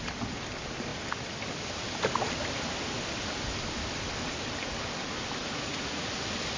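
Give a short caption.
Koi and goldfish feeding on floating pellets at a pond's surface: steady splashing and churning water.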